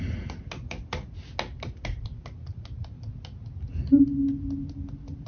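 A quiet run of small, evenly spaced clicks, about five a second, fading as it goes. About three and a half seconds in, a woman gives a short, steady hummed "mm".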